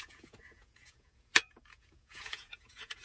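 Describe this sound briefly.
Plastic centre-console trim panel of a BMW E70 X5 being pressed and snapped into its clips: about five sharp plastic clicks spread through, with plastic rubbing and scraping between them.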